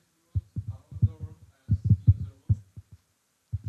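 Muffled, bass-heavy voice in short, irregular syllable-like bursts with gaps of silence between them, too indistinct to make out words.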